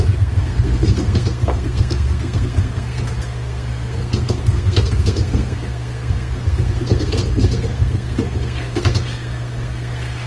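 Light taps and clicks of hands working at a desk, coming in short clusters over a steady low hum.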